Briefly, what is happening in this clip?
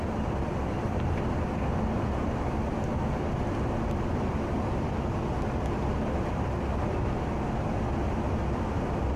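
Inside a Temsa coach cruising on a motorway.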